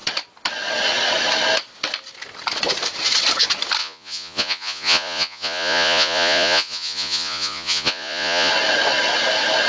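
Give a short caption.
Sheet-metal rolling machine forming the edge of a steel bicycle mudguard.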